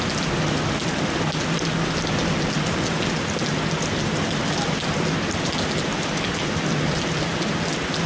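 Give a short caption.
Steady rain falling on trees and nearby surfaces, with frequent sharp ticks of individual drops striking.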